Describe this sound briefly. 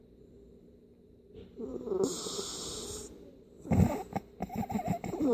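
Miniature pinscher snoring and wheezing through its nose, close to the microphone.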